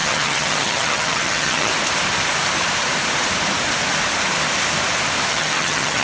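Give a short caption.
Steady rush of a nearby river flowing, an even noise that holds unchanged throughout.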